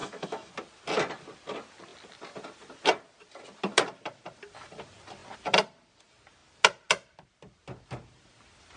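Aftermarket plastic taillight housing knocking and rubbing against the car's rear body panel as it is pushed and worked into a tight-fitting opening: a run of irregular knocks and clicks.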